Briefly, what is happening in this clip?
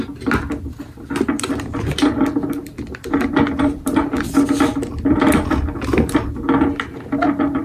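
Irregular plastic clicks, knocks and rubbing from fitting a RevAir hair dryer's corrugated hose onto its plastic base unit and lining up the connectors.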